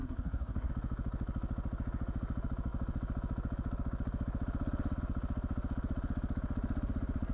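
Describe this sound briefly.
KTM 690's single-cylinder four-stroke engine running as the motorcycle rides slowly along a muddy, rutted track.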